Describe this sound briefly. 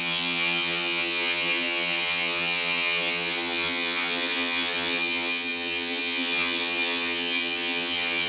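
Steady abrasive scraping and rubbing of steel being worked, with faint steady tones underneath.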